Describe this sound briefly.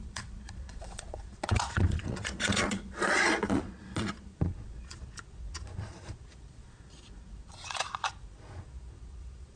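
Scattered small clicks, taps and knocks from a Nikon F camera body and its parts being handled and taken apart.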